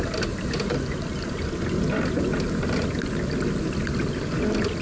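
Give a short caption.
Water lapping and trickling against a kayak hull under way, with scattered small ticks over a steady low rumble.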